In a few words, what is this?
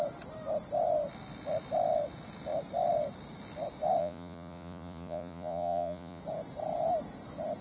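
dove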